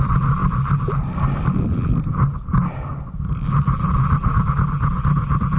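Fly reel's click drag ratcheting rapidly as a hooked fish is played on a bent fly rod. The ticking stops for about a second midway and then starts again.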